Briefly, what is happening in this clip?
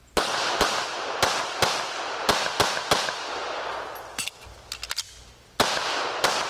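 A shot timer beeps briefly.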